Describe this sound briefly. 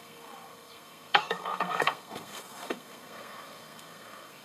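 Metal clinking as the injector fittings on a Perkins diesel engine's cylinder head are handled and loosened during injector removal.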